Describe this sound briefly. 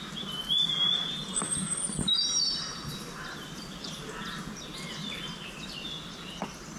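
Birds chirping and calling.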